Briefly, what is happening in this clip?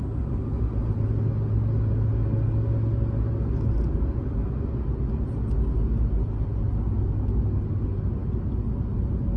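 Mazda RX-8's twin-rotor rotary engine and road rumble inside the cabin while driving, the engine note stepping down and back up in pitch several times as it goes through gear changes.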